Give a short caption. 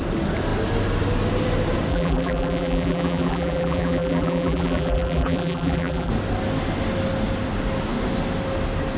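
Steady mechanical hum and rumble.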